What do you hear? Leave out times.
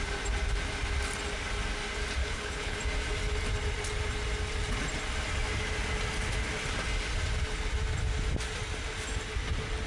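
Homemade battery-powered rail vehicle rolling along the track.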